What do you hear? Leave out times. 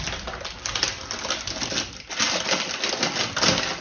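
Asparagus and its plastic wrapping being handled at a kitchen counter.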